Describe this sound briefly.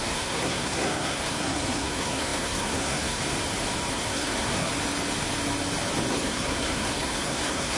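Cutting torch on a Kaltenbach WBZ 1500 plate profiling machine cutting through steel plate: a loud, steady hiss with a constant low hum underneath.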